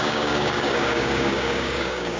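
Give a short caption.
A vintage Westinghouse two-blade oscillating electric fan runs with a steady motor hum.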